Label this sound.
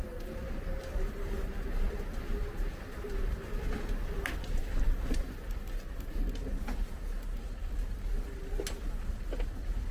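vehicle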